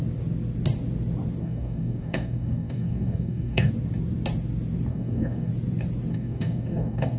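Dimple pick clicking against the pins inside a Mul-T-Lock Interactive+ dimple lock with serrated drivers while it is picked under tension: about a dozen small, irregular metallic clicks, the sharpest about half a second in and near the end.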